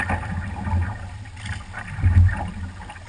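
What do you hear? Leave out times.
Paddles stroking and splashing in the water around a big voyageur canoe, over a low wind rumble on the microphone.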